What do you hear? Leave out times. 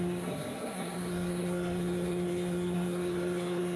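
Walk-in freezer condensing unit running: the semi-hermetic refrigeration compressor and condenser fan give a loud, steady hum. The compressor has just restarted after tripping on oil failure and is running with very little oil in its crankcase.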